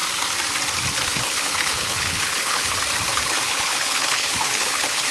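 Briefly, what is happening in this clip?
Water gushing from a large pipe outlet in a heavy, steady stream and splashing onto a tractor's rotavator.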